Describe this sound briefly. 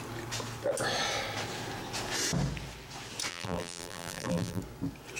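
Hands and tools working around the engine's wiring harness and connectors: several sharp knocks, clicks and small metal clatters.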